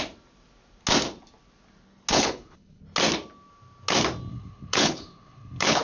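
Tippmann paintball marker firing Atomic Pickle rounds one shot at a time, seven sharp pops about a second apart, each with a short ringing tail.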